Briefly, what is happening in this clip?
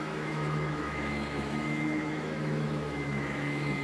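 Sanitaire SC899 direct-air commercial upright vacuum running steadily as it is pushed over carpet, a constant motor hum with a high whine.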